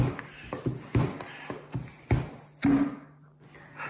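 The plunger of a toy squishy-maker pump being pushed down by hand, giving four sharp knocks about a second apart, the loudest near the end. A faint steady hum lies underneath.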